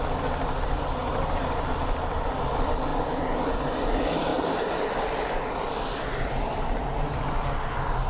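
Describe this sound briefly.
Turbine engine of a large radio-controlled L-39 Albatros model jet running steadily as the model sits on the runway and begins to taxi, a loud rushing noise with a faint high whine that slowly shifts in pitch.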